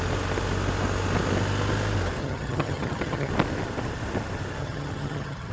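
BMW motorcycle riding at low speed with engine and wind noise, slowing down; the low hum and rushing noise drop a little over one and a half seconds in. Two short clicks come about a second apart.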